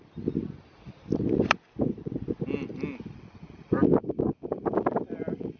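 Golf iron striking a ball off the tee: one sharp click about one and a half seconds in, with low voices around it.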